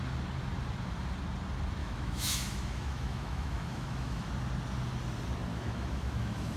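City street traffic with a heavy vehicle's engine running steadily, and one short hiss of air brakes about two and a half seconds in.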